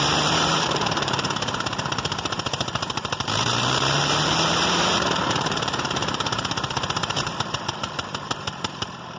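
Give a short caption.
Nine-cylinder 1918 Gnome rotary aircraft engine running with its propeller turning, its speed rising in a few surges.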